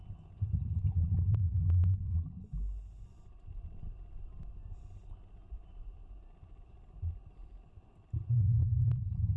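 Scuba breathing through a regulator, heard underwater: two long, low bursts of exhaled bubbles about eight seconds apart, with two short hisses of inhalation between them.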